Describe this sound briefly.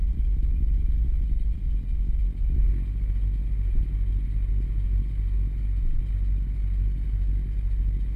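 Honda Civic's engine running, heard from inside the closed cabin as a steady low rumble.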